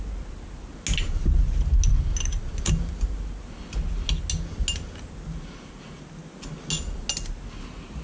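A wrench clinking against the steel bolts and metal body of a Sanden 709 A/C compressor as its 10 mm front bolts are worked loose: scattered sharp metal clicks over low handling noise as the unit is turned in the hands.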